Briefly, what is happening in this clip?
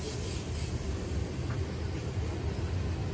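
Freight train of covered hopper cars rolling steadily past, the continuous noise of steel wheels running on the rails.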